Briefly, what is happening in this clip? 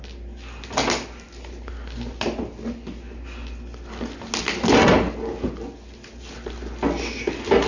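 Clear plastic shrink wrap being picked at and peeled off a cardboard shoe box by hand: scattered crinkles and scratches.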